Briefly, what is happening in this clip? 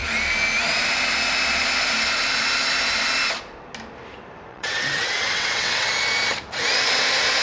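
Ridgid cordless drill/driver running in four bursts.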